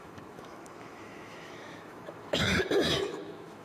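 A boy clearing his throat or coughing, two loud rasps in quick succession about two and a half seconds in, close to a lapel microphone.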